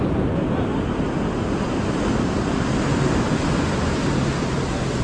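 Surf washing onto the beach, with wind buffeting the microphone.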